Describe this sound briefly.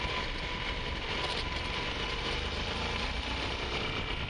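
Motorcycle running while ridden through traffic.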